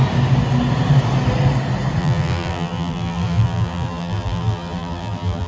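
A tram passing close by, its low motor hum and running noise loudest at first and slowly fading as it moves on, over general street traffic.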